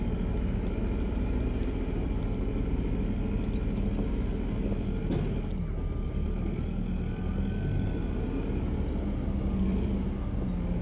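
Engine of heavy earthmoving machinery running steadily at a distance, with one sharp click about five seconds in.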